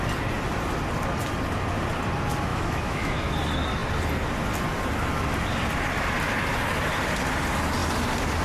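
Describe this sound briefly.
City street ambience: road traffic running by with a steady low rumble.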